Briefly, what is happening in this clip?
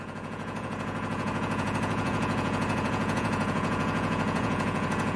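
Homemade rhombic-drive Stirling engine running with a fast, even mechanical beat.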